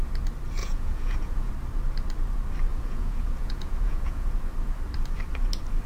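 Computer mouse clicks, a scattered handful over several seconds with a few close together near the end, over a steady low electrical hum.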